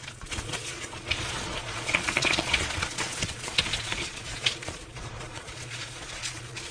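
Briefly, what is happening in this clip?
Gym chalk crumbled and crushed in bare hands together with rose petals.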